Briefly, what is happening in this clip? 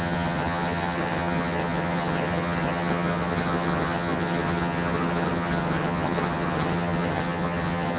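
A mountain stream rushing over rocks: a steady, unbroken wash of water noise.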